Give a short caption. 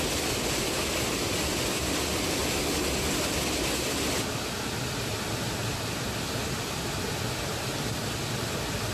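Mountain stream rushing over boulders in a small waterfall cascade, a steady rush of white water.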